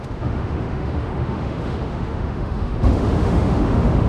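Surf breaking and washing over jetty rocks, with wind rumbling on the microphone. The noise gets louder about three seconds in.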